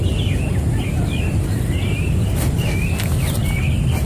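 Small birds chirping over and over in short notes that rise and fall in pitch, over a steady low rumble. A few light clicks come in the second half.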